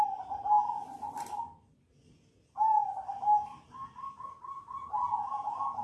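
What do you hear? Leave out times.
Crossbred zebra dove (perkutut) cooing in a cage: one short phrase.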